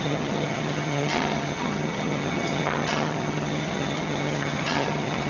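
Paper bag making machine running: a steady mechanical clatter, with a sharp knock about every two seconds, three times.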